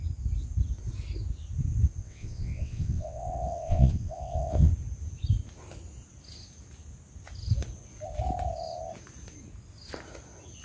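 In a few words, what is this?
dove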